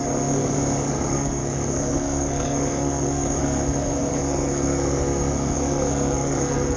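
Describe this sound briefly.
Small river jet boat's engine running hard at steady high revs, with water rushing and spraying past the hull.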